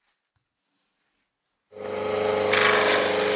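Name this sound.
sandpaper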